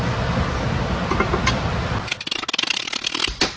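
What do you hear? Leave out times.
Hammer striking steel as bearing races are tapped into their bores in an Eaton Fuller 13-speed transmission's auxiliary housing, seated only part way so they wedge. Two runs of quick sharp taps, about eight in the first.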